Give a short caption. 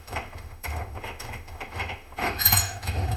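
Metal tools clinking and rapid clicking as a wrench and socket tighten the nut on an Ironhead Sportster flywheel, snugging it down against its washer.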